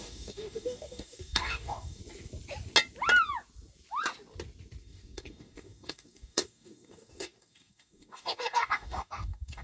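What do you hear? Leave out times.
A metal utensil stirring and scraping in a cooking pot over an open fire, with a few sharp clinks against the pot.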